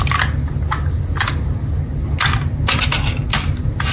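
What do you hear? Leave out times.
Sharp clicks and knocks of a die-cast toy car-carrier truck being handled.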